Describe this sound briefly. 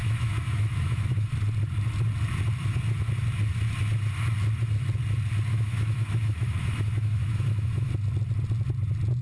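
Subaru Impreza GT flat-four boxer engine driven hard on a loose dirt and gravel course, with a loud steady low rumble and gravel clattering and scraping under the car.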